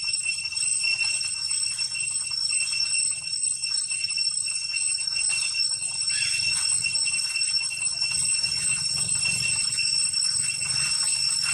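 Cicadas droning in one high, steady buzz, with a faint low rumble underneath.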